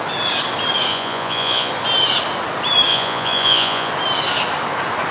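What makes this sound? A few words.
bird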